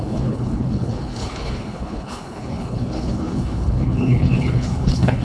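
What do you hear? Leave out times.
Handling sounds of gloved hands fitting a fuel filter and spring clip onto a chainsaw fuel line: scattered small clicks and rubbing over a low, uneven rumble.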